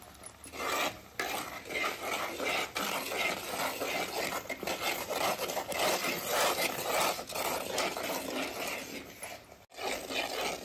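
Metal ladle scraping and rasping against a black cooking pot while thick moong dal halwa is stirred, the halwa thickening toward its finished stage. The scraping runs on continuously, with a brief break about nine and a half seconds in.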